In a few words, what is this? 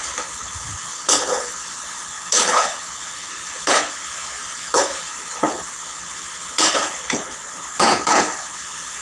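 spatula stirring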